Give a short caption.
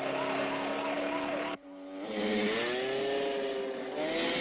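Police car siren wailing in quick repeated rises and falls over racing vehicle engines.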